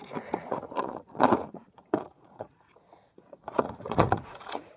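Irregular knocks, scrapes and rustles of gear being handled aboard a fishing kayak. The loudest is a dull thump about four seconds in.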